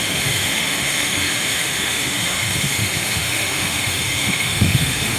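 Steady outdoor background hiss, with a few short low rumbles near the end.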